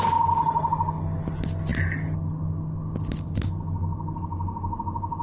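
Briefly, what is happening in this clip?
Night insects.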